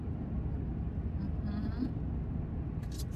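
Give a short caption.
Steady low road and engine noise of a car cruising at highway speed, heard from inside the cabin.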